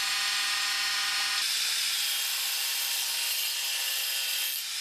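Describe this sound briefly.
Electric trim router running at high speed and cutting into pine, its high whine dipping and rising in pitch as the bit loads in the wood, broken off abruptly several times.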